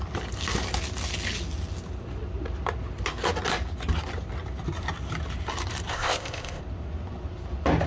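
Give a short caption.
Hands tearing open a trading-card blaster box: plastic wrap crinkling and cardboard tearing.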